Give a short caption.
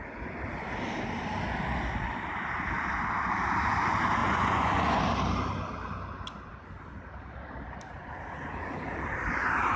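Cars passing by on the road: tyre and engine noise swells and fades.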